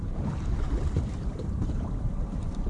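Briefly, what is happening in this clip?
Wind rumbling on the microphone aboard a boat trolling slowly, with its Suzuki 350 outboard running and water washing past the hull; steady throughout.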